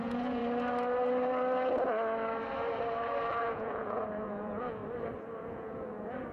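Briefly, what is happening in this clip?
F2000-class rally car's naturally aspirated engine driven hard at high revs, pulling up through the gears with a pitch drop at each upshift.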